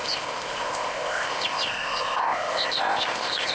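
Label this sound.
chickens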